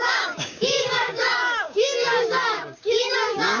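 A group of children chanting loudly in unison, the same short shouted phrase repeated about once a second.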